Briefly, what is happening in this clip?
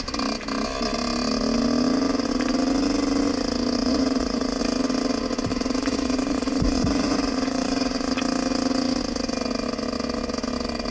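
Dirt bike engine, ridden through a forest trail, revving up and easing off again and again as the throttle opens and closes, with a few sharp thumps from the bike hitting bumps.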